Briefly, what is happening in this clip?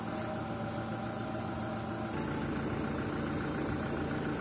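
Toyota Hilux pickup's engine idling steadily.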